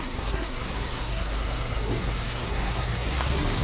Sound effects > Vehicles
tampere bus7
bus, transportation, vehicle